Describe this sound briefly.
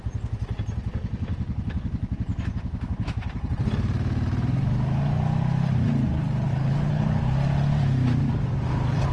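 Honda Foreman ATV's single-cylinder four-stroke engine running while riding a dirt trail, a steady low drone.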